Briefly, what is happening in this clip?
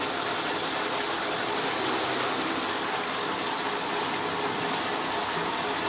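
Chaff cutter running under load as green fodder stalks are fed in and chopped, a loud, steady mechanical noise.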